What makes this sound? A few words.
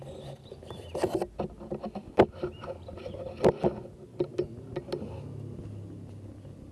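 knocks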